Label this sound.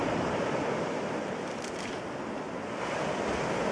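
sea waves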